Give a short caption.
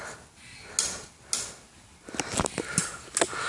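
Heavy steel hand tool striking and breaking a concrete slab, a handful of sharp blows scattered through.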